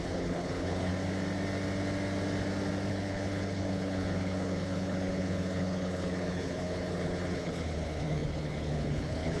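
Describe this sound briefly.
Arctic Cat side-by-side UTV engine running under way, heard from inside the open cab.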